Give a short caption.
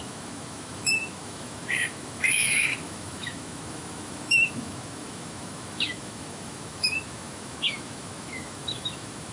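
Songbirds calling in the open.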